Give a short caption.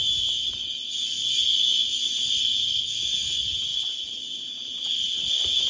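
School fire alarm horn strobes sounding a loud, high-pitched tone that pulses on and off with short gaps during a fire drill.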